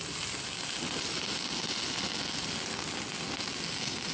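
Large pesto-and-olive-oil-marinated shrimp sizzling on a hot charcoal grill grate, a steady hiss with scattered small pops and crackles.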